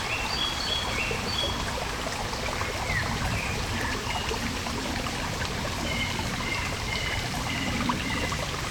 Unkel, Landstrasse - kleiner Waldbach, little creek in the wood
07.05.2009 geplätscher eines kleinen waldbaches, vögel, flugzeug, auto / little creek in the wood, birds, a plane, a car
Unkel, Germany, 7 May